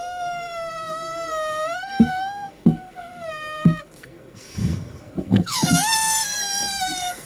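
Helium balloon squealing as gas is let out through its stretched neck: three long, steady high-pitched squeals with short clicks between them. The last one starts higher and slides down in pitch.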